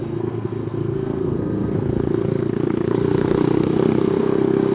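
Zongshen ZS190 single-cylinder four-stroke engine of a Grom-clone motorcycle running under way, getting a little louder over the first few seconds and then holding steady. Wind noise on the microphone lies under the engine.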